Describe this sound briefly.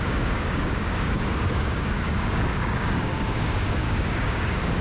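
Loud, steady wind rush on the microphone of an electric scooter ridden fast downhill.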